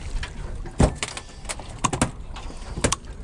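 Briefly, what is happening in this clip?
Steady low rumble of wind and water on an offshore fishing boat.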